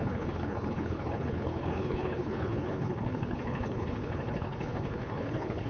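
Boat engine running steadily: a constant low hum under dense noise, with faint voices.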